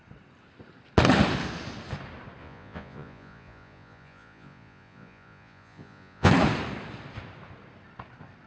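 Ceremonial gun salute: two loud booms about five seconds apart, each echoing away over a second or two.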